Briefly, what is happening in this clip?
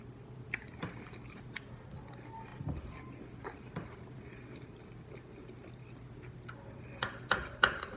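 A person chewing baked chicken close to the microphone, with soft wet mouth clicks.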